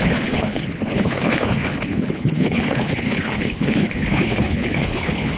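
Small sled dog team running on a packed snowy trail: quick, irregular footfalls crunching in the snow over the steady hiss of the sled moving along.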